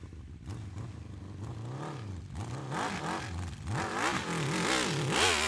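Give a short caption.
Off-road buggy's Honda CBR1000RR inline-four superbike engine revving as the buggy is driven.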